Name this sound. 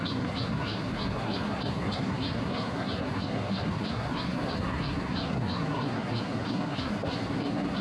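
stream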